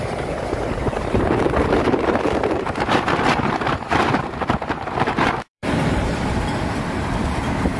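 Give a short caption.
Expressway traffic noise heard from a moving vehicle: tyre and engine noise with wind on the microphone as large trucks pass close alongside.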